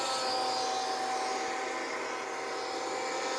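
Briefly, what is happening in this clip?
Craftsman benchtop thickness planer running at speed while a board is fed through and shaved down to 1/4 inch.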